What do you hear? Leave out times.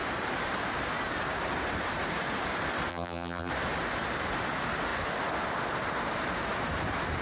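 Steady rushing of a waterfall.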